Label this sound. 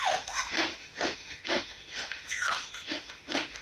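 ice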